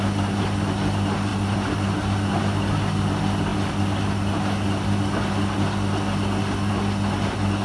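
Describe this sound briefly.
Beko BKY 2317 B front-loading washing machine running its 30-degree short programme.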